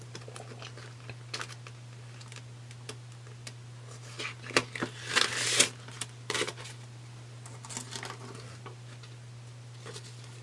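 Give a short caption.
A clear plastic zipper pouch being opened by hand and paper banknotes pulled out and handled.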